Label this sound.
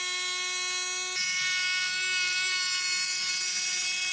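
engraving tools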